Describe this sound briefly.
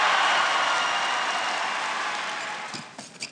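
Live court sound of a badminton doubles match in a large hall: rackets striking the shuttlecock, shoes squeaking and stamping on the court floor, and players' voices.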